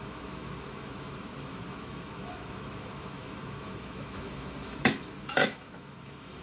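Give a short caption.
A steady fan-like hum in the background.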